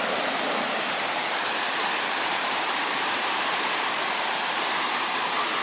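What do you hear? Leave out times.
Mountain stream tumbling in whitewater cascades over rocks: a steady, loud rush of water with no change through the whole stretch.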